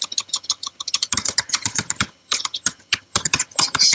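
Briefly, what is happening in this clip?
Typing on a computer keyboard: rapid runs of keystrokes in bursts, with short pauses between them.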